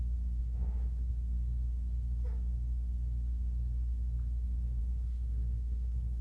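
Steady low hum with a slow pulsing, with two faint, short kitten mews about one second and two seconds in.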